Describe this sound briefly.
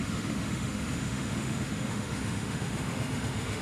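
Custom Chevrolet Chevelle's engine idling with a steady low rumble as the car rolls slowly.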